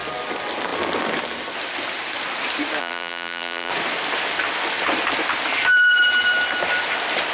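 Heavy rain pouring down on a street, a steady hiss. About five and a half seconds in, a sharp click is followed by a high, steady horn-like tone lasting about a second.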